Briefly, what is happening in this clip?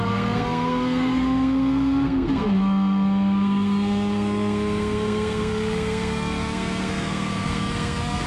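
Chevrolet Opala race car engine running hard under acceleration.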